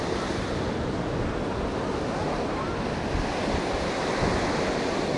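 Ocean surf washing onto a beach, a steady, even noise of breaking waves, with wind buffeting the microphone in an uneven low rumble.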